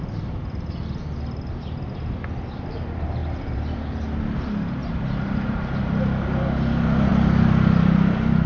文正國小, 雲林縣水林鄉 - At the entrance of the primary school
Small village, At the entrance of the primary school, Traffic sound, Environmental sound
Zoom H2n MS +XY